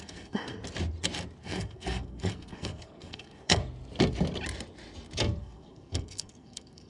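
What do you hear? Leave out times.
A pane of greenhouse glass being pushed up along the aluminium roof glazing bars: irregular clicks, knocks and scraping as the glass rubs in the frame and shaves the rubber seal.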